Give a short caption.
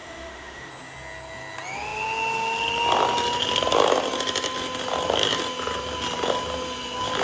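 Handheld electric mixer beating buttercream in a bowl.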